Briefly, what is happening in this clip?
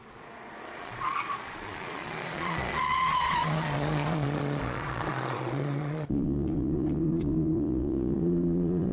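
Toyota GR86's flat-four engine breathing through a Fujitsubo A-RM single-exit exhaust, revved hard and shifted up and down through the gears while being driven fast. There is some tyre squeal in the corners. The sound cuts back and forth several times between roadside pass-bys and the louder, denser in-car recording.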